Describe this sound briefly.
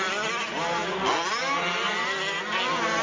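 Several 1/5-scale Losi 5ive-T RC trucks racing, their small two-stroke gas engines revving up and down over one another in constantly rising and falling pitch.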